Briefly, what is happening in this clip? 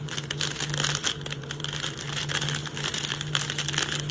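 Crinkling and crackling of a strip of small clear plastic bags of diamond painting drills being handled, with many small irregular clicks, over a steady low hum.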